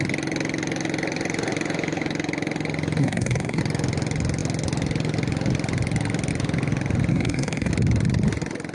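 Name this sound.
engine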